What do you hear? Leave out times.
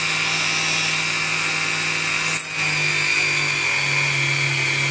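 Flex-shaft rotary tool running steadily at speed with a bamboo skewer in its chuck, giving a steady high whine over a low hum.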